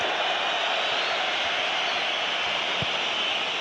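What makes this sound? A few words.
crowd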